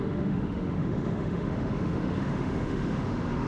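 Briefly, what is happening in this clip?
Classic Vespa scooter engine running steadily while riding, with wind rush on the microphone.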